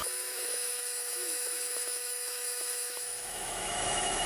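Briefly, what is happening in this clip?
Bissell SpotClean Pro 3624 portable carpet extractor running steadily, its suction motor whining with a hiss of air and water as the upholstery tool sprays and pulls rinse water out of a cloth car seat. It is loud, about 84 dB on a sound meter.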